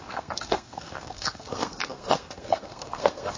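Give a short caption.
A person chewing mouthfuls of kimchi and white rice close to the microphone: a dense, unbroken run of quick, sharp wet mouth clicks.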